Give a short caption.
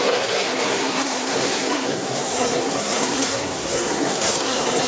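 Several 410 sprint cars racing, their methanol-burning 410-cubic-inch V8 engines revving hard. The engine pitch keeps rising and falling as the cars lift for the corners, accelerate off them and pass.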